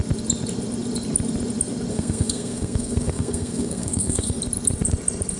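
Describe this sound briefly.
Delta drill press running steadily while a quarter-inch cobalt bit is fed slowly into a steel air fitting, boring out its passage.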